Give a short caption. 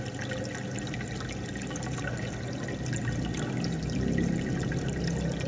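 Aquarium aeration bubbling: a steady trickle of water with many small bubble pops as air rises and breaks at the water surface.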